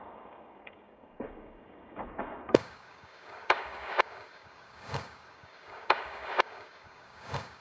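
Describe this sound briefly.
Traditional bow shot.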